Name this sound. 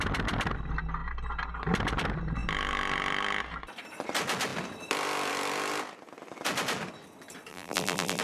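machine gun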